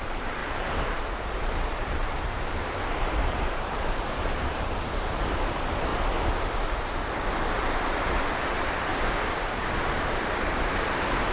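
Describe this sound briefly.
Choppy, wind-driven lake waves breaking and washing onto a sandy beach, with strong wind buffeting the microphone in a steady low rumble.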